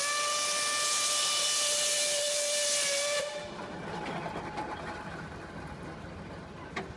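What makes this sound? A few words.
steam whistle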